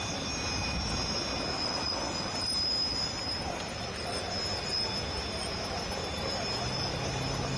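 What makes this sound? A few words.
RC car motor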